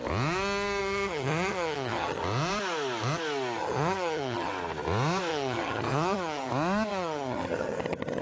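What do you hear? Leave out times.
Husqvarna two-stroke chainsaw revving up and down again and again.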